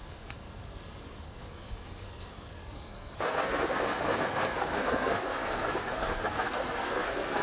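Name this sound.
kayak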